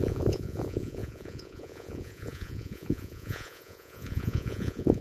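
Uneven low rumble of wind on the microphone, rising and falling, with a few soft thumps of footsteps on a dirt path.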